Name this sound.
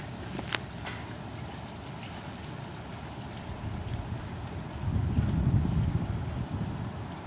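footsteps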